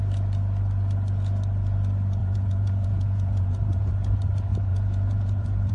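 Motorboat engine running with a steady low hum, with a fast, regular ticking over it.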